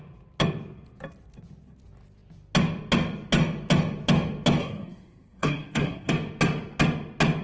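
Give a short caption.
Steel hammer striking a rusted rear brake rotor to drive it off the hub: two blows.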